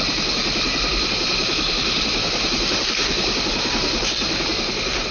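Steady jungle ambience from a war-film soundtrack, a continuous even hum and hiss with a thin steady high tone, fading out near the end.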